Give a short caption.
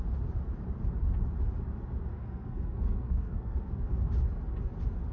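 Low road and tyre rumble inside a Tesla electric car's cabin while driving.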